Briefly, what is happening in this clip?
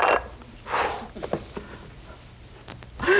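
Kitchen handling noises around a bamboo steamer on the stove.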